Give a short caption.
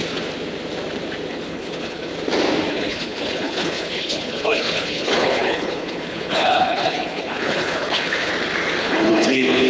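Tennis balls bouncing on an indoor hard court between points: scattered sharp knocks over the hum of the hall, with faint voices.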